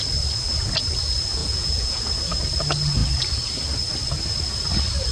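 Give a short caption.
Outdoor background noise: a steady low rumble with a thin, high, unbroken tone above it, and a few sharp clicks scattered through.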